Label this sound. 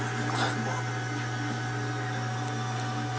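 electrical hum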